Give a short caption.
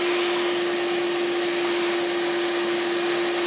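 Sunnen rod cap cutter's grinding stone being dressed with a diamond.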